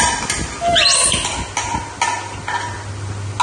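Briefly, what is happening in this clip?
Baby macaques giving high squealing calls that sweep sharply down in pitch, several times, between short scrapes and clinks of a spatula and plate at a wok.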